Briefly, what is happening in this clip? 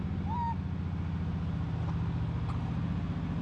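An engine running steadily with a low hum. About five short, high chirps are scattered through it.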